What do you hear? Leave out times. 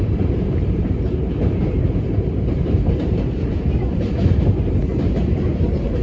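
New York City Subway 4 train running on the elevated line, heard from inside the car as it pulls out past a station: a steady, loud rumble of wheels on rail and running gear.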